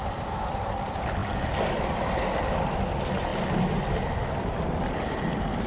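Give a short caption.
Spinning reel being cranked steadily while reeling in a hooked fish, its handle turning with faint repeated ticks. Wind rumbles on the microphone throughout.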